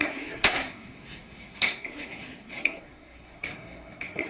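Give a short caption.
Gas stove igniter clicking.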